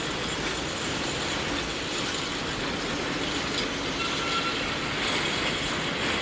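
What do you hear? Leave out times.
Vintage passenger carriages of a steam-hauled train rolling slowly past: a steady rumble and rattle of wheels on the rails.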